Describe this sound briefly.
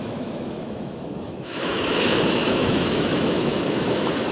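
Sea surf: waves breaking and washing up the shore as a steady rushing noise.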